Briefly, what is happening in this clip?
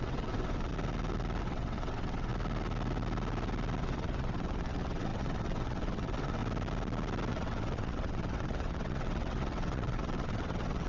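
Cabin noise of a Eurocopter EC130 EcoStar helicopter in forward flight: the rotor and single turboshaft engine make a loud, steady drone with faint high whines held over it.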